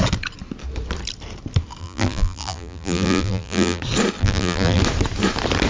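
Close-miked chewing and mouth sounds at high microphone gain: a run of small wet clicks and crunches at the start, a sparser stretch with a few single clicks, then chewing again over the last few seconds.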